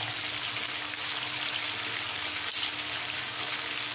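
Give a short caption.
Chicken pieces sizzling and spitting in hot oil in a frying pan as they are turned over, with a few sharp clacks of the metal tongs and spatula against the pan.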